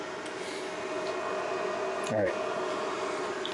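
Qidi Tech X-One2 3D printer running a print: a faint steady hum holding a couple of steady tones.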